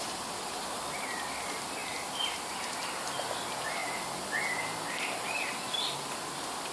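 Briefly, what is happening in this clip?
A group of starlings.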